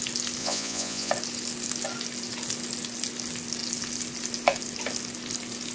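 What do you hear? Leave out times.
Egg-battered meat loaf slices and bell pepper rings sizzling in hot oil in a frying pan, over a steady low hum. A metal spatula taps and scrapes against the pan now and then.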